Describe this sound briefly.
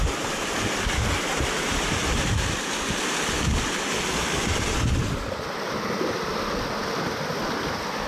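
Small waterfall cascading over rock: a steady rush of water.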